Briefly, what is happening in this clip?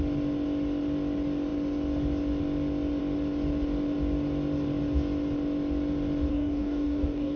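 Electric pressure washer's motor and pump running with a steady hum while the lance sprays inside a plastic IBC tank.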